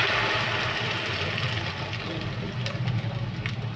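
Egg omelette batter sizzling in hot refined oil in an aluminium pan, the sizzle slowly dying down, with a few sharp crackles in the second half. A low steady hum runs underneath.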